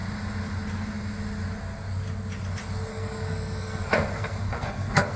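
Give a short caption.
Hitachi hydraulic excavator working: the diesel engine runs under load with a steady low drone, and a hydraulic whine comes and goes as the boom digs, swings and dumps soil.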